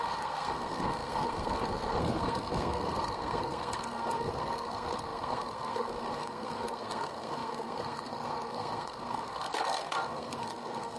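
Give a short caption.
Road bicycle riding on asphalt, heard from a camera on the bike: steady tyre and drivetrain noise.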